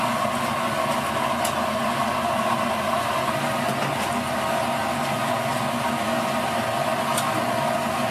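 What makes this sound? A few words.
deep fryer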